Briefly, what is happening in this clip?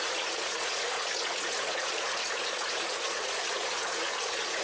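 Water trickling and splashing steadily from a three-tier polystone garden fountain, spilling from bowl to bowl in an even, unchanging stream.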